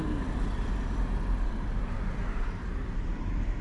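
Steady road noise of a moving car heard from inside the cabin: a constant low rumble with tyre and wind hiss.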